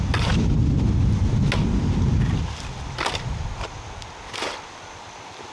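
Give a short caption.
Garden hoes chopping into dry, stony soil.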